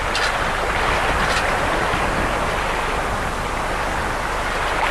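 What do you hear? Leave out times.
Steady rush of water and wind on open sea while sailing, with a few brief splashes of waves.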